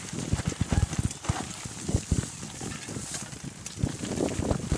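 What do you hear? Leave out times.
Mountain bike descending a rough dirt trail: a run of irregular knocks and rattles as it bounces over the bumps, over a steady rushing hiss.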